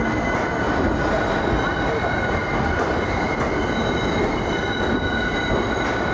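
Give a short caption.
R160-series New York City subway train running past at close range along the platform, its steel wheels squealing steadily on the rails over the rumble of the cars.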